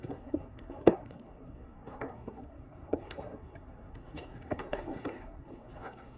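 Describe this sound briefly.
Hard plastic parts of an LED face mask and its handheld controller clicking and knocking as they are handled and lifted out of their case, with the cable rustling. Irregular sharp clicks.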